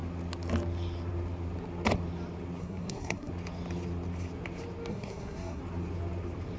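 Steady low machine hum with a few sharp clicks, from a mountain-coaster-style ride's lift and track mechanism.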